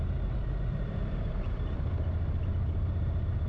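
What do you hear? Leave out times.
Motorcycle engine running under way, with wind and road noise.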